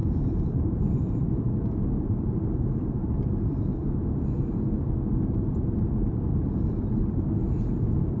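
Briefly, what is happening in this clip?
Steady low road and tyre noise inside a Toyota's cabin at freeway speed.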